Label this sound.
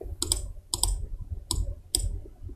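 computer mouse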